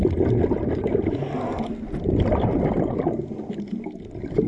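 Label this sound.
underwater water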